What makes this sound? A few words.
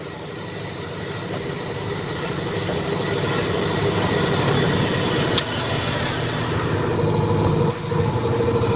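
rim rolling machine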